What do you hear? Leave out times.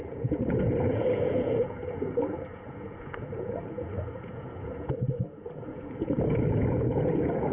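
Scuba diver breathing through a regulator underwater.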